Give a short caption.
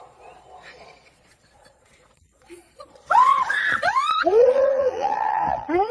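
A person screaming in fright.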